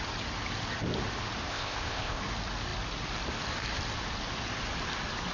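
Steady hiss of light rain falling, with one short knock a little over half a second in.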